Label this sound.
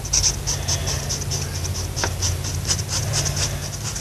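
scratching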